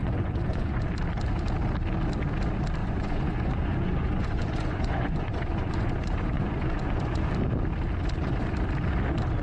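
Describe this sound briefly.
Sunn enduro mountain bike rolling fast down a loose gravel track: tyres crackling over stones, the bike rattling with many small knocks, and wind rumbling on the camera microphone.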